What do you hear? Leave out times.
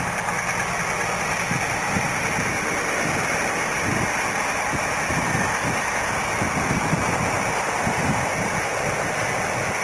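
Class 60 diesel locomotive's Mirrlees Blackstone engine running under power as it hauls a rake of tank wagons by.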